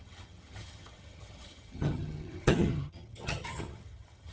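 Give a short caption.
Interior doors being handled, opened and shut, with a few knocks and heavy thuds.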